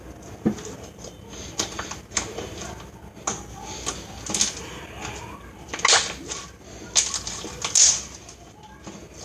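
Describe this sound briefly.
Homemade slime with olive oil worked into it being kneaded and stretched by hand, giving irregular squishy clicks and pops.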